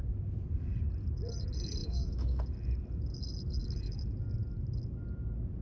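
Fishing gear being handled at the water's edge, giving two short bursts of rustling over a steady low rumble. A faint beep repeats about every three-quarters of a second in the second half.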